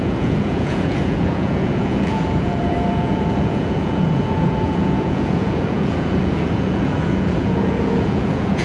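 Steady hum of a stationary Toyama Chiho Railway 7000-series tram waiting at the platform. Two faint high tones come and go in the middle.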